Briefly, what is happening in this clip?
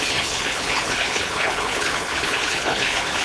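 Steam hissing steadily into a plastic steam bag around a wooden inwale being steamed soft for bending, with the plastic sheeting crinkling as it is handled.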